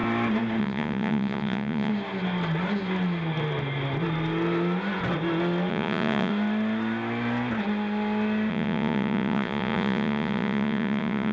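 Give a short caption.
Renault Clio 3 F2000 rally car's 2-litre four-cylinder engine heard from the cockpit, pulling hard on a tarmac stage. The revs keep climbing and falling through gear changes.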